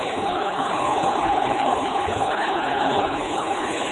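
Golf cart driving along: a steady running noise with a faint, constant whine.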